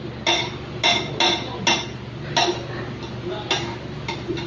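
Kitchen knife chopping soft red gelatin, the blade knocking sharply on the plate beneath with each stroke. Irregular strokes come about every half second, lighter near the end.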